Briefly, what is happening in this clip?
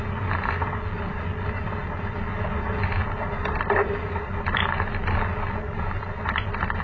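Mountain bike climbing a gravel road, heard through a camera mounted on the bike: a steady low rumble of tyres on gravel and the rattling mount.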